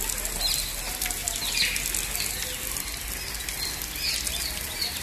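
Steady outdoor background noise with a few short bird chirps scattered through it.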